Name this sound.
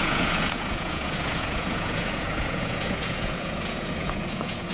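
car engine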